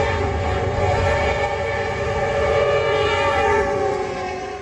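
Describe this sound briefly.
Norfolk Southern GE AC44C6M freight locomotive's air horn blowing one long chord as the train comes on at full speed.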